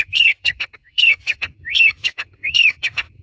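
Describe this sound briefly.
Grey francolin calling.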